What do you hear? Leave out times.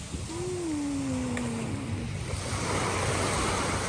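Small waves breaking and washing up a sandy beach, with wind rumbling on the microphone.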